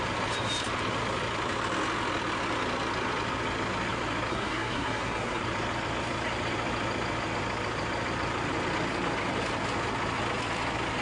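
Safari jeep engine idling steadily, a low even hum, with a few light clicks.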